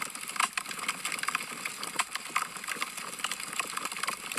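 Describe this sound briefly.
Wood fire crackling in a fireplace: a steady hiss with many irregular sharp snaps and pops from the burning logs.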